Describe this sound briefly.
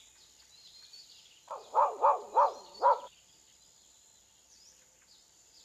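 Nature soundtrack.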